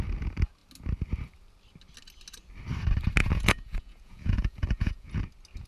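Irregular, muffled rumbling bursts of noise on an action camera's microphone, heaviest in the low end, with a couple of sharp clicks in the middle.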